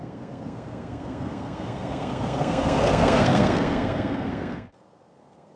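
A passing vehicle's noise rising steadily as it approaches, loudest about three seconds in, then cut off suddenly.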